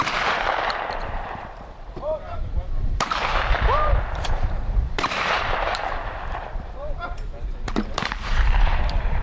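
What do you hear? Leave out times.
Shotgun shots fired at clay targets on a trap line.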